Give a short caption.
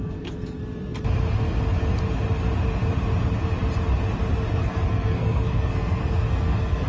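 Airbus A220 cabin noise with the aircraft on the ground: a steady low rumble with a constant hum.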